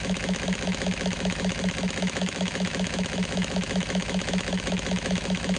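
Rapid, steady mechanical clatter at about six strokes a second. It starts and stops abruptly, as an edited-in clip would.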